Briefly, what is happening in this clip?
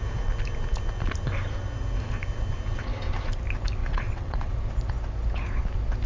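Biting into and chewing a chocolate-coated ice cream bar, picked up close by a clip-on microphone: many small irregular crackles as the hard coating breaks, over a steady low hum.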